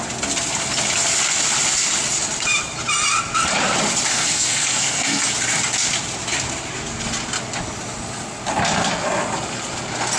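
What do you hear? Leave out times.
Hitachi excavator demolishing a brick building.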